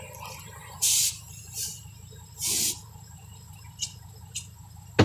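Two short bursts of gas hissing from an oxy-acetylene cutting torch as its valves are opened and shut, then a sharp knock and a louder sharp bang near the end, over a low steady hum.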